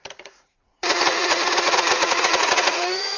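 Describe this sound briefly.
A few light clicks.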